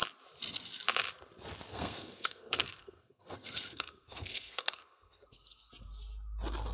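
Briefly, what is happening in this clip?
Dried mung beans rattled and scraped against the silicone ear of a binaural microphone, giving close, crunchy grainy rustles with sharp clicks.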